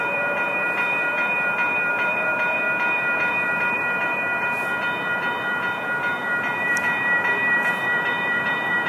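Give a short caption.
Rail crossing warning bells ringing steadily, heard as several unbroken high tones over a constant background of rail and street noise.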